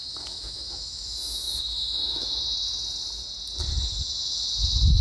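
A steady, high insect chorus shrills without a break. Near the end, louder low rumbling thuds break in.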